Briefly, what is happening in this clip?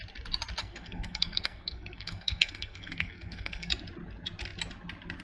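Typing on a computer keyboard in fast runs of keystrokes.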